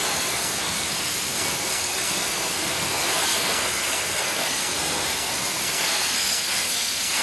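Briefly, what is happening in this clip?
Self-service car wash pressure-washer lance spraying water onto a car's alloy wheel and wet floor.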